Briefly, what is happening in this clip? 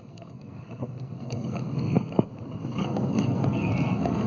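Wind buffeting a handheld phone's microphone on a moving bicycle, with scattered knocks and rattles from the phone and bike.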